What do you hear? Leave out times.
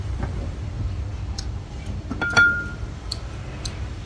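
Eating at a table: scattered sharp clicks and light knocks as food is handled on a plate and chewed.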